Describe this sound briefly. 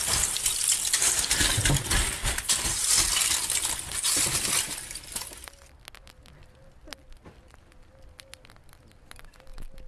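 Lumps of wood charcoal being shovelled out of a charcoal kiln, clattering and clinking against each other and the shovel with a glassy ring.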